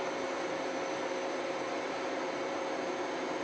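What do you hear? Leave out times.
A heavy CNC crankshaft milling machine cutting a large crankshaft, giving a steady mechanical whir under a few steady hum tones.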